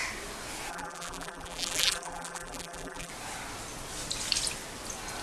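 Water trickling and dripping from a plastic bottle onto raw chicken pieces on a steel plate, rinsing the meat.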